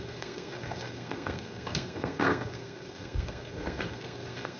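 Four eggs frying in a nonstick pan in a little leftover bacon grease: a steady sizzle with scattered small pops, a couple of louder ones a little past halfway.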